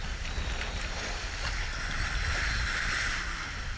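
Water rushing past the hull of a sailing boat under way at about seven knots, with wind rumbling on the microphone. The rush of water swells briefly about three seconds in.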